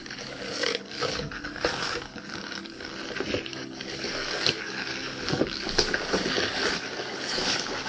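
Gloved hands handling a rubber Soviet PBF EO-19 gas mask: soft rustling and creaking with scattered small clicks and knocks.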